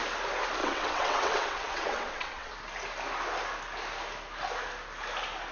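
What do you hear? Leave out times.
Pool water splashing and churning continuously as a person moves vigorously through it, swelling and easing with his movements.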